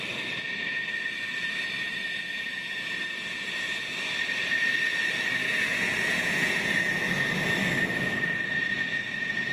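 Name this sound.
jet engine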